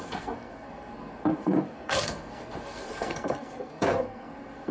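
Small glossy decorative pumpkins being taken out of a cardboard box and set down on a wooden shelf: a few sharp clinks and knocks, the sharpest about four seconds in.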